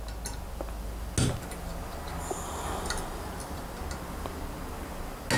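Allen key working the build-plate screws of a Phrozen Mini 8KS resin printer, loosening them: faint metal ticks, with a sharp click about one and a half seconds in and a louder double click near the end.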